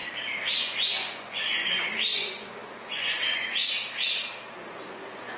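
A series of short chirps: four in quick succession, a brief pause, then three more.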